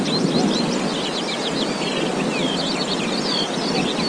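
Small birds singing in chorus: many short overlapping chirps and whistled notes, over a faint even hiss.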